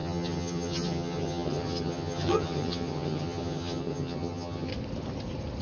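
Light metal jingling with the scattered clicks of walking, as a person in flip-flops walks a dog across pavement. A short rising vocal sound comes about two seconds in, and a couple of sharp clicks follow near the end.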